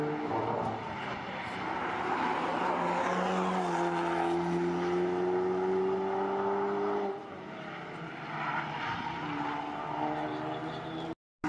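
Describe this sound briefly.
Sports and hot-hatch road cars driving through a corner on the Nordschleife one after another, engine notes rising as they accelerate and falling off as they lift or shift, over tyre and road noise.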